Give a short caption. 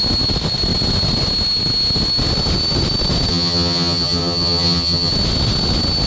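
Jetcar's jet engine running, heard from inside the car's cabin: a loud steady rush under a high turbine whine.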